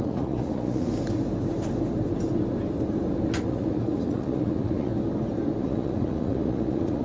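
Steady cabin drone of an Airbus A320 airliner in flight, engine and airflow noise heard from inside the passenger cabin, with a couple of faint clicks.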